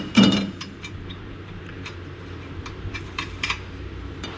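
Metal hand tools and parts clinking while a tie rod end is fitted to the front steering knuckle: two loud metallic clanks in the first half second, then scattered light clicks.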